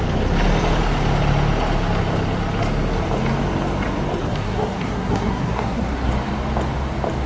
Berlin: Vermessungspunkt Friedelstraße / Maybachufer - Klangvermessung Kreuzkölln ::: 25.04.2012 ::: 01:53